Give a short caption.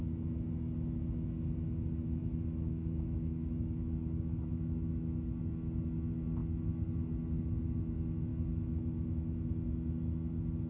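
Boeing 737-800's CFM56-7B turbofans at takeoff thrust, heard from the cabin over the wing, with a heavy runway rumble.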